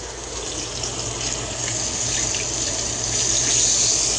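Flour-dredged fish frying in hot oil: a steady sizzling hiss that swells louder about three to four seconds in.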